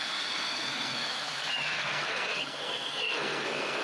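Milwaukee M18 Fuel cordless drill spinning an Eskimo 8-inch pistol bit ice auger into lake ice. The motor's high whine drops in pitch about one and a half seconds in, recovers briefly, then sags again as the auger loads up in the ice.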